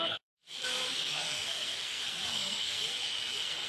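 Steady high-pitched drone of cicadas in dry forest, like a continuous hiss, with faint distant voices beneath it; all sound cuts out for a moment about half a second in.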